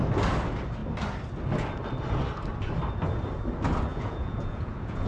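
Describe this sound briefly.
Steel livestock trailer rattling and clanking as cattle shift and are loaded into its compartments: metal panels and gates knocking, with scuffles and knocks throughout.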